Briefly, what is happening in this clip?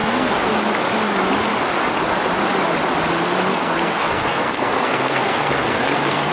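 River water rushing over rocks in shallow rapids: a steady, loud rush of flowing water.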